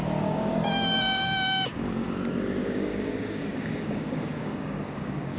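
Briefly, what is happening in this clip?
A stray cat meowing over and over for attention.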